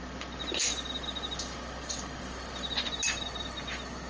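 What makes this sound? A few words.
pouring water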